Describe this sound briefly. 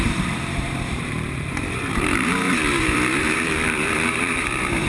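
450-class racing quad's single-cylinder four-stroke engine, repeatedly revving up and backing off as the rider works the throttle through turns and straights.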